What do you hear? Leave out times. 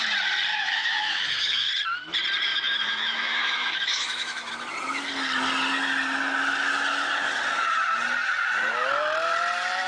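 Holden VX Commodore's 3.8-litre V6 held at high revs in a burnout, the rear tyres spinning and squealing.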